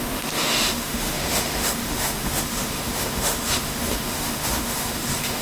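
Graphite pencil scratching on paper in a series of short, faint strokes as details on a drawing are sketched and shaded.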